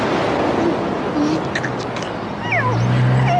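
Steady surf and wind noise. In the last second come a few short seagull calls that fall in pitch, over the low hum of an approaching car engine.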